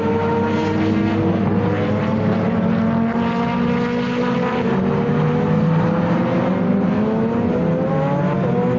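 Several race car engines at full throttle, their pitch climbing as they accelerate, with a sudden drop in pitch at a gear change near the end.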